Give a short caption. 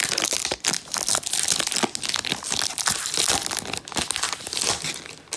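Plastic foil wrapper of a Pokémon booster pack crinkled and pulled apart by hand.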